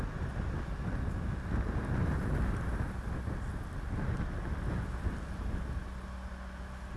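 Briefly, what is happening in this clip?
Wind rumbling on an outdoor microphone.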